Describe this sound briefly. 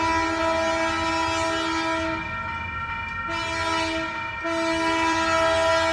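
Union Pacific C44ACM locomotive's fouled Nathan K3HA horn blowing for a grade crossing in about ten long and short blasts. It sounds out of tune because one chime is fouled. A crossing bell rings steadily between the blasts, and the locomotive's rumble grows as it nears.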